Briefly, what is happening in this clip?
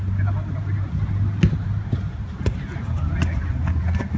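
A futsal ball being kicked on artificial turf.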